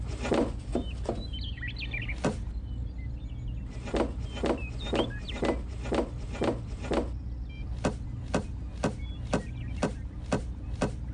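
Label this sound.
clicking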